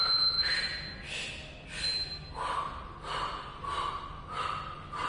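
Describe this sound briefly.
A woman breathing hard from exertion during an ab exercise.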